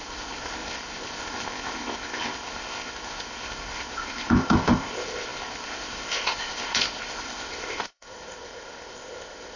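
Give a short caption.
Wooden spoon stirring a steaming pot of molokhia with chicken in a non-stick pot.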